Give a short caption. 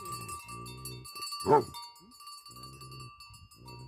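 Large livestock guardian dog barking.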